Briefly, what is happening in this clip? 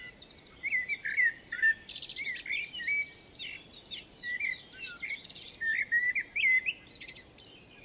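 Songbirds chirping and singing in short bursts of quick, high notes, with brief pauses between the phrases.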